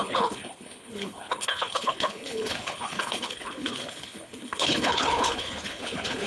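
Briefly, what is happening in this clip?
Foraging chickens making low, repeated clucking calls, with scattered sharp clicks and rustles among them.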